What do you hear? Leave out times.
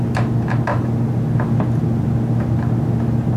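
Light clicks and taps of a small Torx hinge screw and screwdriver being handled during MacBook Air display removal.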